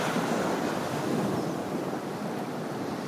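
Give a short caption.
Ocean surf: waves washing in and drawing back.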